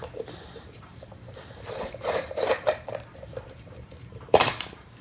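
Hands twisting and prying at a hollow plastic toy egg: light scrapes and clicks of plastic on plastic, then one sharp snap near the end as the halves come apart.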